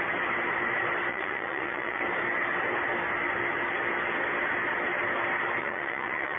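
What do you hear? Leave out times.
Steady, even hiss with a faint low hum underneath and no distinct events: the background noise of a security camera's audio recording.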